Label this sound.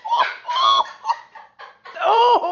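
laughter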